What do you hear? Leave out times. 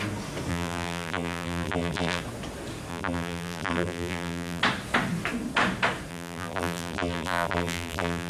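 Chalk writing on a blackboard.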